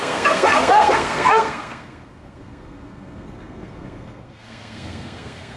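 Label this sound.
dog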